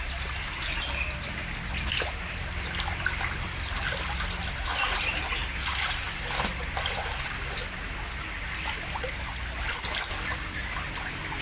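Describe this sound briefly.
River water trickling.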